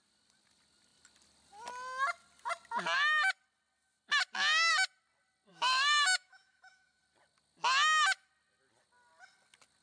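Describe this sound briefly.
Loud goose-like honking calls in short arched notes.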